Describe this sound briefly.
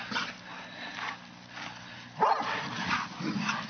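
Greater Swiss Mountain Dogs barking and yipping in short bursts as they wrestle in play.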